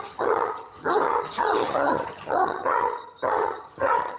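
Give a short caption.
Kangal dogs barking in a dense, unbroken run of calls.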